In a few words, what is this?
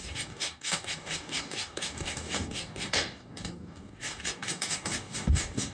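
grater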